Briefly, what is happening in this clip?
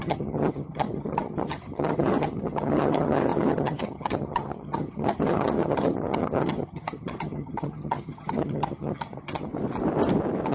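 A harness horse's hooves clip-clop on an asphalt road in a steady, quick rhythm as it pulls a two-wheeled cart, over a continuous rushing noise.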